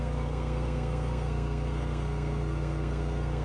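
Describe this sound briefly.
Small engine of a ride-on calf-feeding cart running steadily at low revs.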